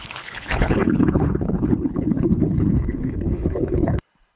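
Small mountain creek babbling over stones; about half a second in, the sound turns much louder and muffled, the rush and gurgle of the current heard from under the water. It cuts off suddenly near the end.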